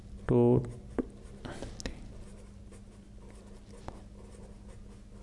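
Marker pen writing on paper: faint scratches and a few light taps as a row of digits and multiplication signs is written out.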